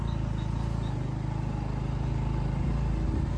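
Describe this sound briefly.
Motorcycle engine running while riding, with road and wind noise.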